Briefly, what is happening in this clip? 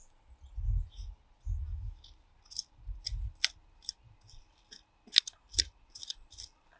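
Hand trowel digging and scraping through dry, compacted soil: irregular crunching scrapes, clicks and low thumps as the blade strikes and lifts the earth.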